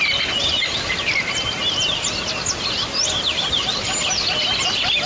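Many birds chirping at once: a dense, continuous chorus of short, high calls.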